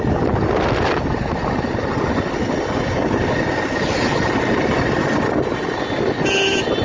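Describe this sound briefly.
Motorcycle running on a ride, a dense steady rumble of engine and road noise.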